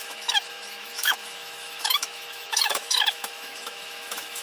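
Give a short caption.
A pencil point scratching and squeaking on painted wooden cabinet doors, about twenty short, irregular strokes as hole positions for the handles are marked, over a faint steady hum.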